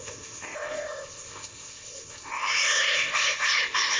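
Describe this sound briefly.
A baby crying out.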